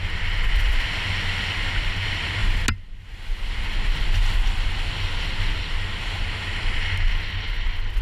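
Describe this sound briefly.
Wind buffeting the microphone of a helmet camera on a downhill mountain bike at speed.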